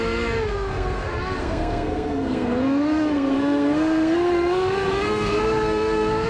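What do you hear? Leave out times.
Micro sprint car engine running at racing speed, its pitch repeatedly rising and falling.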